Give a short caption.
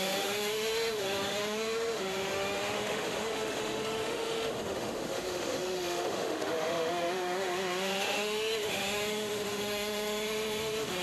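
TM K9C 125cc two-stroke shifter kart engine running hard on a flying lap, its pitch climbing under acceleration and falling away several times as the kart brakes and shifts down for corners.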